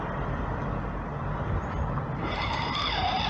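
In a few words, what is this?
wind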